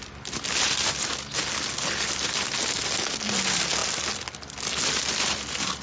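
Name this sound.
packaging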